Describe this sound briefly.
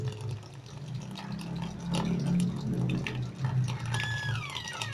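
Martabak frying in hot oil in an aluminium wok, a steady sizzle and crackle.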